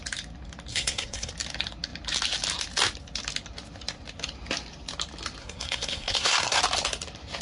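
Foil wrapper of a Pokémon trading-card booster pack crinkling and tearing as it is opened by hand: irregular sharp crackles, loudest about three and six and a half seconds in.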